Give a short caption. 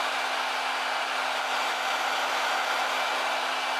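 Handheld electric hot-air dryer switched on and blowing steadily, with a constant hum under the rush of air, drying the freshly glued decal transfer glue.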